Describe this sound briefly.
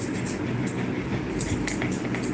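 Thinning shears snipping hair around a dog's muzzle: many quick, light clicks in uneven runs.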